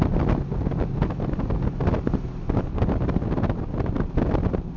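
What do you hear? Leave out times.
Inside the cabin of a 2013 Nissan 370Z Nismo: its 3.7-litre V6 runs at a steady cruise over wind and road noise.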